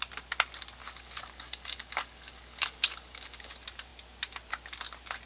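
Light, irregular metal clicks and taps of a screwdriver working the back-strap screws of an 1860 Colt Army percussion revolver, a few clicks a second.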